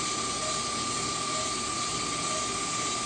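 A steady high tone held over an even hiss from operating-room equipment while an Aquablation waterjet treatment runs, with faint short beeps about once a second.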